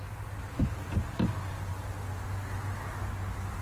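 Power-folding third-row seats of a 2021 Infiniti QX80 lowering: a steady electric motor hum, with three short knocks about a second in.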